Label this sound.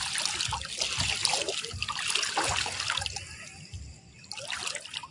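water waves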